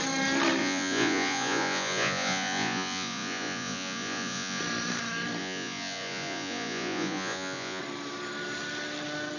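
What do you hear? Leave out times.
Radio-controlled aerobatic model airplane flying, its motor and propeller running throughout. The pitch rises and falls as it passes and changes throttle.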